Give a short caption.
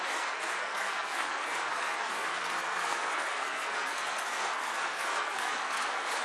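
A large audience applauding: many hands clapping in a dense, steady mass that holds at an even level throughout.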